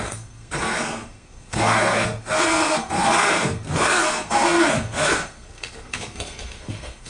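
Hacksaw cutting across a pine board by hand: two slower opening strokes, then a run of quick back-and-forth strokes, about two a second, that stops about five seconds in. A few faint light taps follow.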